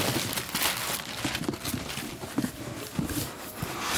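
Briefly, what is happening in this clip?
Christmas wrapping paper tearing and crumpling as several presents are ripped open at once.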